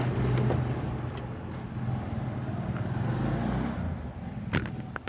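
A motor vehicle's engine running in the background with a low, steady hum that swells twice. A little past four and a half seconds in comes one sharp click, followed by a quick run of lighter clicks and taps as the soldering iron is handled.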